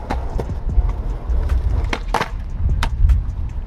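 Skateboard rolling on concrete, its wheels giving a steady low rumble, with a few sharp clacks of the board, the loudest two close together about two seconds in.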